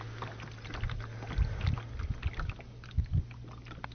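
Small waves lapping and slapping against the hull of a small rowboat, with scattered little splashes and a few dull thumps.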